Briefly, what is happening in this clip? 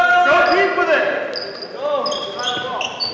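Basketball game in an echoing gym: players and spectators shouting while a ball dribbles on the hardwood floor.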